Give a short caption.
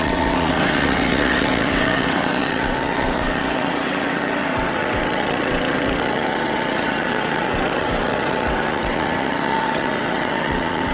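Caiman Rolo 70H flail mower's Honda petrol engine running under load while mowing tall grass.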